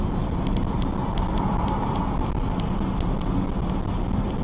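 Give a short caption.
Steady road and engine noise of a car in motion, heard from inside the cabin through a dash camera's microphone.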